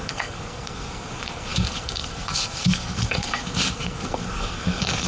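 Twine being tied into a knot over burlap on a canvas: faint scattered rustles, scratches and small clicks, with a soft thump about three seconds in.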